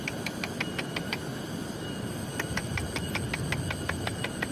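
An insect calling: a rapid, even series of short clicks, about five a second, that stops for about a second midway and then resumes, over a faint steady high-pitched hum.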